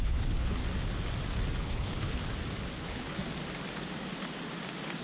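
A sudden rain shower falling with a steady hiss. A low rumble underneath dies away about halfway through.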